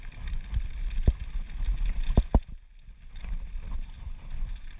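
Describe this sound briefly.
Mountain bike descending a rocky dirt trail: tyres crunching over gravel and stones, with frequent knocks and rattles from the bike and a low wind rumble on the microphone.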